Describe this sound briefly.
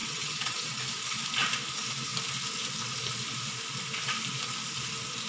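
Chicken soup boiling hard in a glass pot: a steady bubbling hiss, with a few light clicks as a mesh skimmer scoops scum off the surface.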